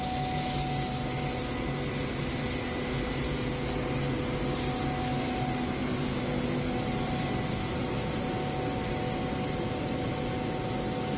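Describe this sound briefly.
Atlas Copco GA 75 oil-injected rotary screw air compressor with a 75 kW electric motor, running steadily under pressure: a loud, even machine hum with several steady tones over a rush of air.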